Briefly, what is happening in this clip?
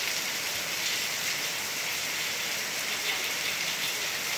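Steady rain falling, an even hiss of drops with no letup.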